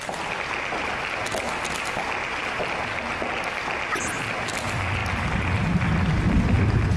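Audience applause, starting suddenly and holding steady, with a deeper rumble building up in the second half.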